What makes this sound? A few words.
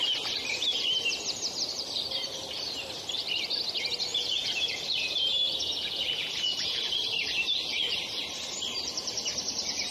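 birds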